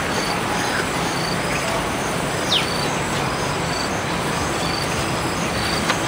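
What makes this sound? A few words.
insect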